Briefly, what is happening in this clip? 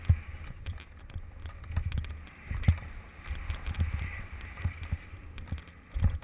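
Skis sliding and turning through snow, a continuous rough scraping hiss with many knocks and thumps from turns and bumps.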